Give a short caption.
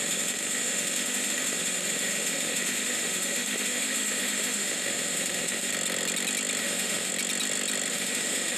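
Husqvarna 372 XPW two-stroke chainsaw running steadily at idle.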